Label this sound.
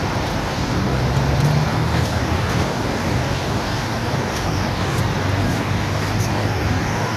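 traffic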